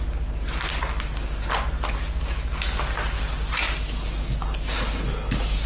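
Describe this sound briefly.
Protective plastic film and canvas of a diamond painting kit rustling and crinkling under hands as they smooth it flat and lift a corner.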